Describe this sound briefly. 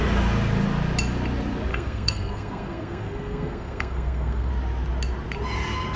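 Wooden chopsticks stirring seasoned sliced raw pork in a ceramic bowl, with a handful of sharp clinks as the chopsticks strike the bowl's rim and sides.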